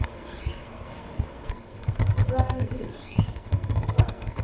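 Typing on a computer keyboard: a scatter of quick key clicks, busiest in the second half.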